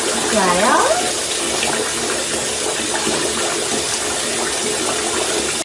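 Bath tap running steadily into a filled bathtub, with one short rising vocal sound about half a second in. The water sound cuts off suddenly just before the end.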